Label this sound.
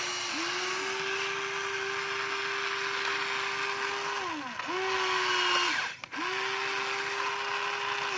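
RC excavator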